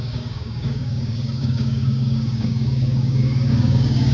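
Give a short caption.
Engine of a passing motor vehicle.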